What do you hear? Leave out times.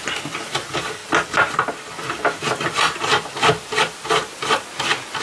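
Screwdriver and hands working the plastic chassis of a Vorwerk VR100 robot vacuum.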